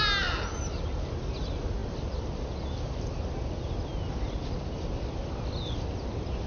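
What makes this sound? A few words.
bird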